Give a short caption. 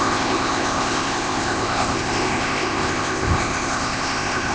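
Eurocopter EC 135 helicopter's twin turbine engines and rotor running steadily on the ground: an even rushing noise with a steady turbine whine.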